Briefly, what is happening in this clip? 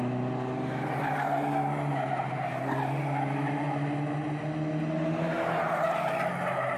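Cars sliding through a track corner with engines held at high revs and tyres squealing.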